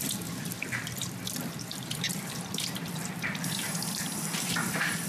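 Kitchen tap running into a stainless steel sink while a squid is rinsed by hand under the stream, with irregular splashes and drips.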